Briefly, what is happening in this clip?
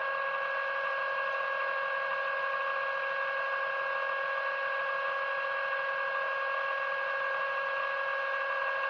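Underwater scooter (diver propulsion vehicle) motor running at a steady speed underwater.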